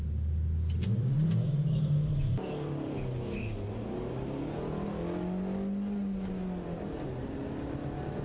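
Second-generation Hyundai Coupe's engine pulling hard in a drag-strip run, heard inside the cabin. The revs climb, fall back sharply about two and a half seconds in as it shifts up, then climb again.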